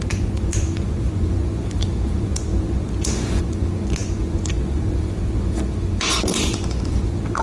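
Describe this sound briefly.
A small metal spatula scrapes lip balm out of a plastic jar and taps against the jar and a glass bowl, making scattered light clicks and scrapes.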